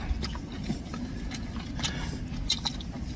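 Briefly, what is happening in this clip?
Eating sounds: people chewing jjajangmyeon noodles and sweet-and-sour pork, with scattered small clicks and taps.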